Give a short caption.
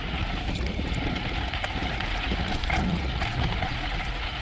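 Wind buffeting the microphone of a camera on a moving mountain bike, with knobby tyres rolling over a dirt and gravel track.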